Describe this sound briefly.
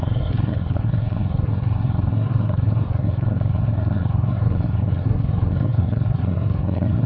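Royal Enfield Hunter 350's single-cylinder engine running steadily while the motorcycle is ridden along an open road.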